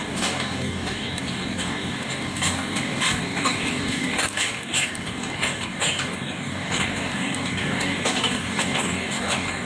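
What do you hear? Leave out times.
Burning straw bales crackling and popping over the steady low running of a diesel engine, most likely the farm loader.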